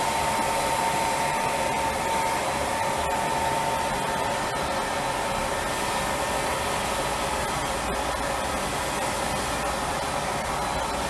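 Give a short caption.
Spray tanning equipment running without a break: the turbine that feeds a hose-fed spray tan gun and a handheld drying blower. It is a constant rush of air with a steady whine over it.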